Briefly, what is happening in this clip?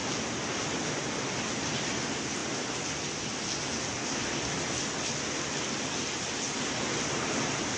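Steady rain, an even unbroken hiss.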